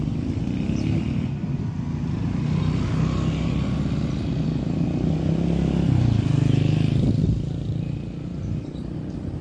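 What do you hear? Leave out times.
Railway level-crossing warning alarm.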